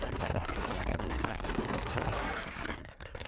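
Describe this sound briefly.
Wind rushing over the microphone of a phone carried on a moving motorbike, mixed with engine and road noise.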